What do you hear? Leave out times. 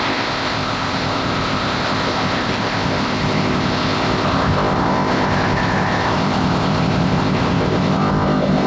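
Storm wind and rain on a car, heard from inside the cabin as a steady rushing noise over a low hum, growing louder.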